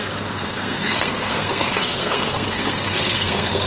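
Crappie fillets sizzling in hot tallow in a cast-iron skillet as more fillets are laid in: a steady frying hiss with fine crackle, with a brief rise about a second in.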